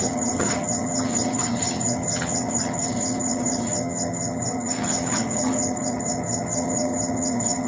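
Steady electrical hum of several held tones, with a faint, rapid, high ticking running over it.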